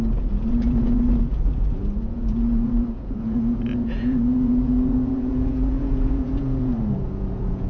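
Off-road 4x4's engine running under load while driving on desert sand, over a steady low rumble; its pitch dips briefly a few times early on and then falls about six and a half seconds in.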